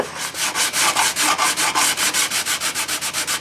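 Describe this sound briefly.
Hand scraping and sanding along a wooden cove molding, cleaning excess hardened epoxy off a repair.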